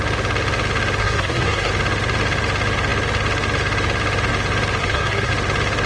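A steady, unchanging hum with a buzzing edge, electrical or transfer noise rather than the racing cars, since Standard 8 home-movie film carries no soundtrack.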